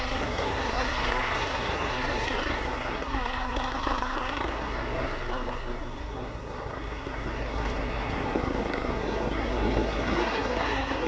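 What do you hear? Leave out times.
Eurocopter EC135 helicopter hovering low and air-taxiing, its rotors and twin turbine engines running with a steady, continuous noise.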